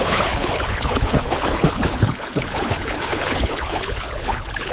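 Steady splashing and sloshing of sea water as a man plunges into shallow water and swims face-down through it.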